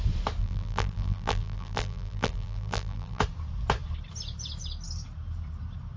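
A wooden stake being pounded into the ground with a length of wood used as a mallet: about eight sharp knocks, roughly two a second, stopping about three and a half seconds in.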